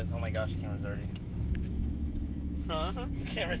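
Steady low rumble of a car, heard from inside the cabin, with voices talking over it.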